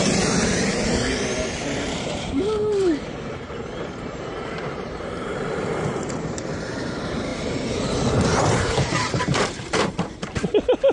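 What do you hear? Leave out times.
Large-scale RC monster trucks driving on gravel, their motors and tyres running unevenly, with a few sharp knocks.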